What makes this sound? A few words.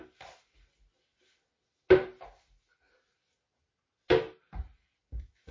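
cricket bat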